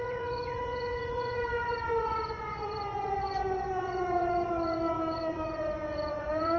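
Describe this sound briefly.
Electromechanical fire sirens sounding an emergency call alert.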